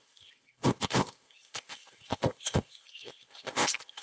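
Irregular knocks and clatter of wooden cabinet boards and tools being handled and fitted, a dozen or so short sharp strikes unevenly spaced.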